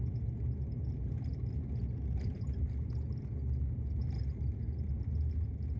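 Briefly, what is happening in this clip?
ATR 72 twin turboprop engines and propellers heard from inside the passenger cabin, a steady low drone on the runway.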